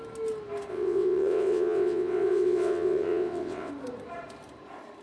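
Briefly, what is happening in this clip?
Kennel dogs barking continually in the background.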